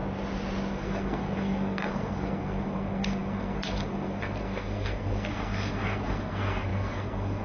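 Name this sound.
whiteboard eraser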